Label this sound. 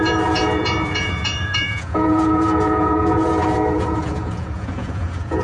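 road train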